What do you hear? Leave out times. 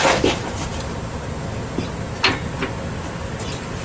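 Light metal clicks, clinks and short scrapes as a new driveline parking-brake shoe assembly, with its springs and mounting bracket, is worked into place by hand on the back of a truck's transmission.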